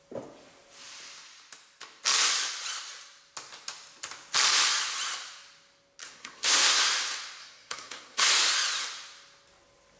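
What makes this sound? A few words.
power drill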